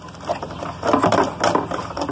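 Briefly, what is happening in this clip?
Hands unscrewing and handling the tethered plastic screw caps of a fuel canister: scattered clicks, taps and short rattles in several bursts, with quiet stretches between.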